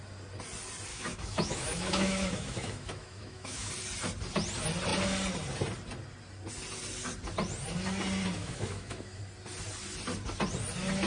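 Rotary premade stand-up pouch fill-and-seal machine cycling about every three seconds. Each cycle brings a click, a rising whine, a short low hum and a hiss of air as the pouch grippers and turntable index, with a brief lull between cycles.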